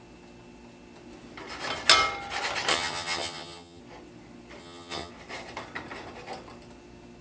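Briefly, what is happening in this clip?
Silicone spatula scraping and pushing egg around a stainless steel skillet.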